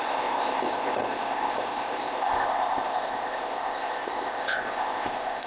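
Coleman two-burner camp stove's gas flame hissing steadily under a frying pan of gratin sauce, with a couple of sharp clicks of a wooden spatula and tongs against the pan about half a second in.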